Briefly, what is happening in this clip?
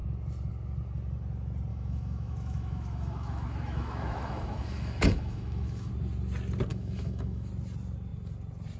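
A car engine idling steadily with a low rumble.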